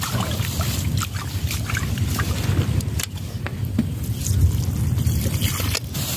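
Raw rice being rubbed and swished by hand in water in an aluminium pot, the water sloshing, then the cloudy rinse water being poured off near the end.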